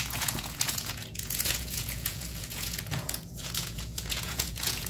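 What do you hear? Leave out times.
Plastic packaging and laminated sheets rustling as they are handled, almost without a break.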